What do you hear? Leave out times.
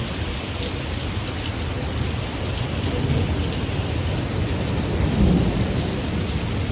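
Heavy rain pouring onto wet paving and parked cars in a storm.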